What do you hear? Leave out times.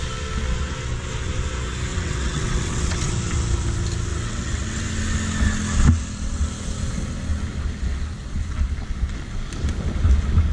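Wind rushing over the microphone of a camera riding along on a bicycle.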